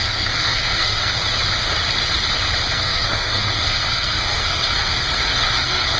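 Steady faint outdoor background hiss with a low rumble underneath; no distinct event stands out.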